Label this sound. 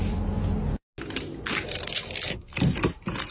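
plastic packaging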